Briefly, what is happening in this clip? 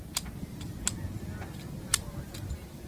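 A pistol being handled.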